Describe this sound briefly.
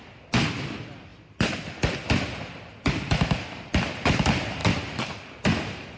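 Small arms firing blanks in a skirmish.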